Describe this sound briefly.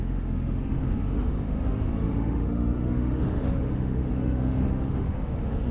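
2010 Yamaha FZ1-N's inline-four engine running at low road speed through town traffic, its note shifting slightly up and down with the throttle.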